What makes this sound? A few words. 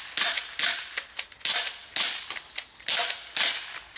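BB gun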